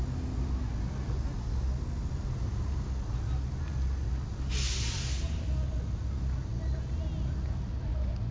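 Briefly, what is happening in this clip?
City traffic on a busy road, running steadily with a deep rumble, mixed with passers-by talking.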